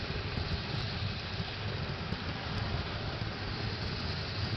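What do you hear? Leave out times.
Electric model train running on three-rail tinplate track, heard from a car riding in the train: a steady loud rumble of motor and wheels on the rails, with a few louder clicks now and then.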